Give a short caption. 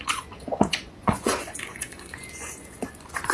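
Close-up mouth sounds of a person biting and chewing soft, sauce-coated braised intestines and offal: many irregular short wet clicks and smacks.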